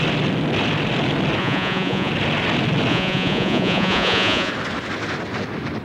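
Jet aircraft engine noise, a steady loud roar with a hissing upper edge, easing off slightly about four and a half seconds in.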